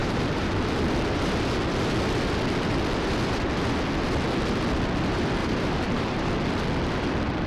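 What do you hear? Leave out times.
Steady loud wind rush on the microphone of a moving motorcycle, mixed with road noise.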